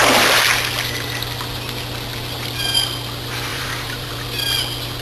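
Pool water splashing once, briefly, near the start, as a person moves in the water.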